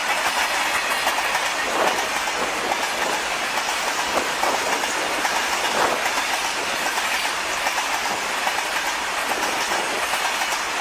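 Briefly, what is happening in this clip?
Freight train of covered wagons hauled by an Indian Railways WAG-9 electric locomotive rolling past at speed: a steady rumble and clickety-clack of wheels over the rails.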